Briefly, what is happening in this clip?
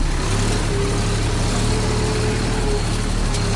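Massey Ferguson tractor's diesel engine running under way, heard from the driver's seat.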